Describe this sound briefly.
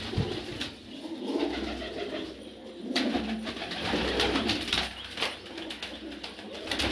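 Punjabi desi highflyer pigeons cooing over and over.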